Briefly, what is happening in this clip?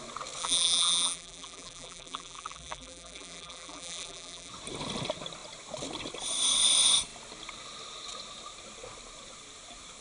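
Scuba diver breathing through a regulator underwater.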